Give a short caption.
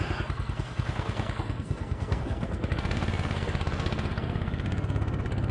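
PPF mud motor's small gas engine running with distinct, regular putting firing beats.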